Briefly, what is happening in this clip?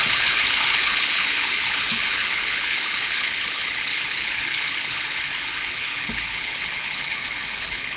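The diesel engine of an International ProStar semi tractor idling steadily with its hood open.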